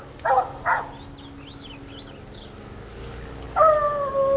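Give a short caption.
A pack of hunting dogs barking and baying: many short barks.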